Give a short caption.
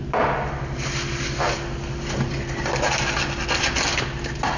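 Paper towel rustling and scrunching as it is torn from a roll and handled.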